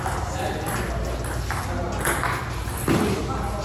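Voices talking in a large hall, with a few light, sharp taps of a table tennis ball between points. The loudest is a single knock about three seconds in.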